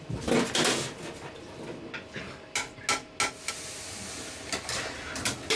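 Metal chip scoop and fryer utensils clattering against a stainless-steel deep-fryer counter as fries are scooped and tossed: a series of sharp metallic clanks, with a soft hiss near the middle.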